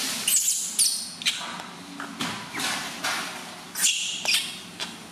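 Newborn baby monkey crying in a series of short, high-pitched squeals, with rustling between them.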